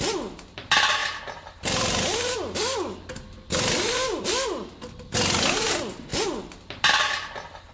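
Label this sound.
power driver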